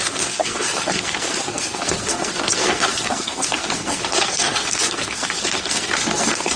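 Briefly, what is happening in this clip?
Four-week-old golden retriever puppies suckling at their mother: a continual patter of small wet smacks and clicks from many mouths working at once.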